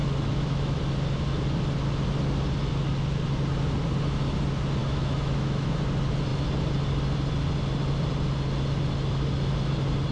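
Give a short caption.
Helicopter in flight: loud, steady engine and rotor drone with a constant low hum that does not change.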